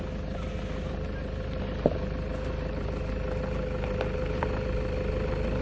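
A vehicle engine idling steadily: a low hum with a held mid-pitched whine, slowly growing louder. One short sharp click about two seconds in.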